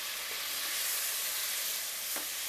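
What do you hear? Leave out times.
Strips of seasoned beef sizzling steadily in a square nonstick frying pan while a slotted spatula stirs them, with a few light knocks and scrapes of the spatula against the pan.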